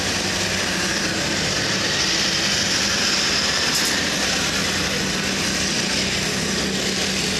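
Crane-suspended vibratory pile hammer driving a steel sheet pile into the ground: a loud, steady low drone with several held tones.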